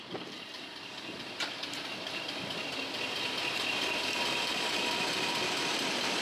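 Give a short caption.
British Rail Class 50 diesel locomotive's English Electric V16 engine.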